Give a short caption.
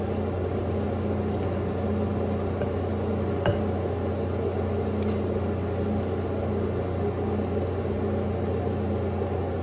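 Steady hum of an electric oven's fan, with a few sharp clinks and clicks of metal tongs against a mixing bowl and baking sheet as marinated chicken thighs are laid out.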